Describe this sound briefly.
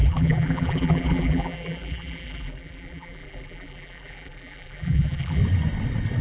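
Scuba diver breathing through a regulator underwater.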